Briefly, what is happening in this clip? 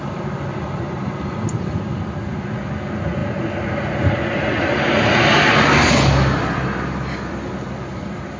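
Road traffic passing.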